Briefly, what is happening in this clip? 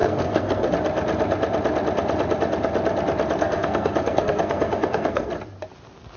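Electric home sewing machine stitching a straight seam at a steady speed, the needle's strokes coming in a rapid, even chatter.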